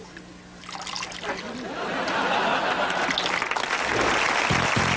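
A Great Dane urinating into a toilet bowl, a faint trickle into the water. From about two seconds in, studio audience laughter and applause build and grow louder.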